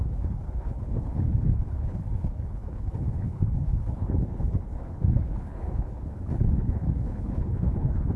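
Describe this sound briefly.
Wind buffeting the camera microphone aboard a small sailboat under sail.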